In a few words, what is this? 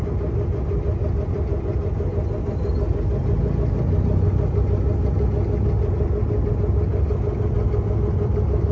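boat engine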